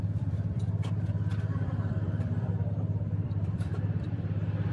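An engine running steadily at idle, a low pulsing hum, with a few light metallic clicks of hand tools working on the differential's pinion flange.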